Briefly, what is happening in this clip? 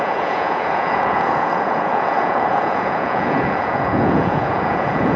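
Jet fighter engine running steadily on the flight line: a constant turbine whine over a broad rush of exhaust noise.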